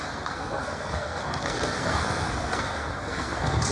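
Crowd and game noise in an ice hockey rink: a steady hubbub of distant voices with a few sharp knocks, about half a second, two and a half seconds and near the end.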